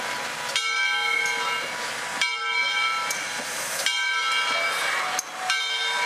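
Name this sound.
steam locomotive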